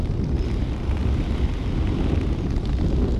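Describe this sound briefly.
Wind rushing over a skydiver's camera microphone.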